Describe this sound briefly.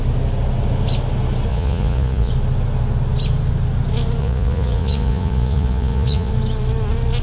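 Swarm of honeybees buzzing steadily around a swarm-catching box.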